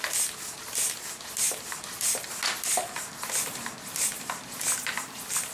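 Hand air pump being worked in steady strokes, about two a second, each stroke a short hiss of air with an occasional click, pressurising a homemade PVC air cannon's chamber.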